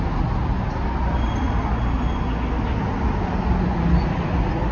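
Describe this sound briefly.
Road traffic on a multi-lane city street.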